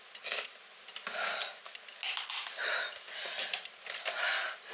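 An interior glazed door being shut, with two sharp clicks a little after two seconds in as it closes and latches. Soft breaths come and go every second or so between the clicks.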